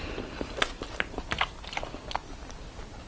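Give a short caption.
Close-miked wet chewing and lip smacking of a person eating soft cream cake.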